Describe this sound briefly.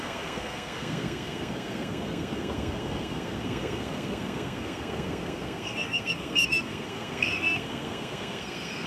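Ocean surf breaking and washing up a sandy beach.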